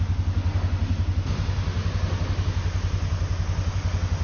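Electric pressure washer spraying: a steady hiss of the spray over a fast, even low pulsing. About a second and a half in the hiss turns brighter as a plain water jet hits the UTV's plastic windshield.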